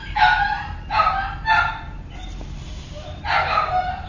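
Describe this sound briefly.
Kitten meowing.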